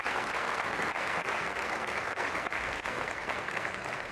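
An audience applauding, dense steady clapping.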